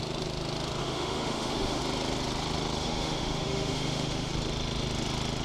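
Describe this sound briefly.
Off-road Yazoo riding lawn mower's small engine running steadily as it is driven over grass, its note shifting a few times.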